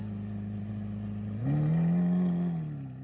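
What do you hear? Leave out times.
Lamborghini supercar engines idling with a loud, steady drone.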